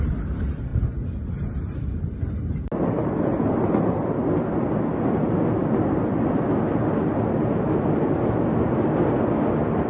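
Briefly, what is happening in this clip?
Steady rushing noise of wind on a phone microphone with a low rumble underneath.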